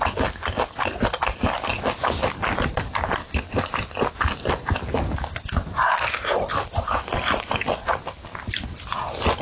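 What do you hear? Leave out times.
Close-miked crunching and chewing of deep-fried menbosha (shrimp toast), with many crisp crackles in quick succession.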